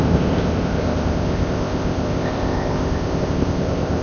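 A steady, even low rumble with no distinct events.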